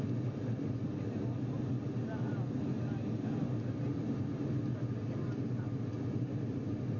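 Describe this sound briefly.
Steady propeller and engine drone of an ATR 42-600 turboprop, with its twin Pratt & Whitney PW127 engines, heard inside the passenger cabin in flight. The drone stays even in pitch and level throughout.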